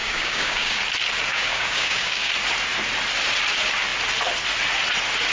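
An audience turning the pages of their Bibles: a soft, uneven papery rustle with small scattered crackles.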